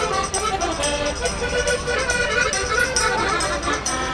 Peso da Régua, Portugal - Estacao ferroviaria de Peso da Regua
Estacao da Regua, Portugal. Mapa Sonoro do rio Douro. Peso da Reguas railway station. Douro River Sound Map
10 July 2010